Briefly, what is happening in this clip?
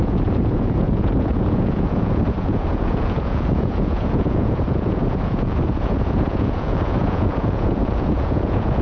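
Wind buffeting the microphone in a steady low rumble, over the rush of open sea from a moving boat.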